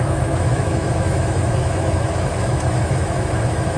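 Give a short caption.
Deep-fat frying of sabudana vadas in a large steel kadhai: oil bubbling and sizzling over a steady low rumble.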